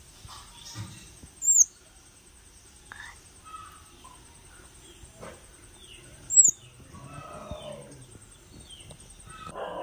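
Two sharp, high chirps from a bird at a grass nest, each sliding downward in pitch, about five seconds apart. Fainter scattered bird chirps and a steady high trill run underneath.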